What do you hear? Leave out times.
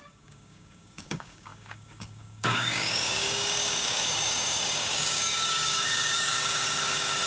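A few knocks and clunks as a corded Ryobi circular saw with a metal-cutting blade is set on the board.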